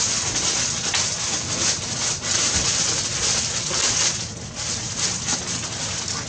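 Clear plastic packaging bag rustling and crinkling as it is handled, with sharper crackles about a second in and again near the middle; it dies down towards the end.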